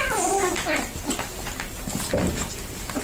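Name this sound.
kitten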